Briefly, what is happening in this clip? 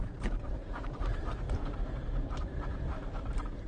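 Mountain bike ridden along a dirt trail, heard from a rider-mounted camera: wind rumbling on the microphone, tyres rolling, and frequent sharp rattles and clicks from the bike over bumps. Under it all the rider is breathing hard.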